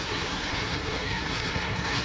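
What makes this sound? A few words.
wind noise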